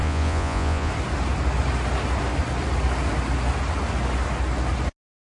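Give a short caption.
Steady low rumble and rushing water heard aboard a moving harbour water bus: its engine and the churning wake behind the stern.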